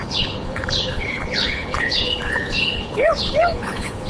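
Birds calling: a steady run of short, high, down-slurred chirps repeating about twice a second, with two short rising-and-falling calls near the end.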